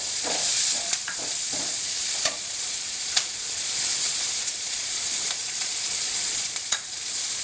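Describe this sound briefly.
Chopped onion and spices frying in hot coconut oil with a steady sizzle.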